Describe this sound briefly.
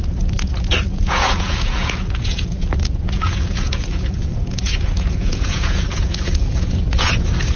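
Clear red slime mixed with white foam beads being squeezed and pressed by hand, giving many small irregular crackles and pops over a steady low hum.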